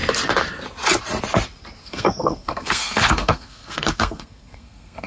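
Paper and card being handled: faint irregular rustles and soft taps as pages, sleeves and inserts are turned over and moved.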